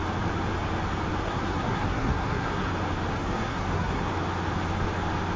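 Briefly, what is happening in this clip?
Steady background room noise: an even hiss over a low, constant hum.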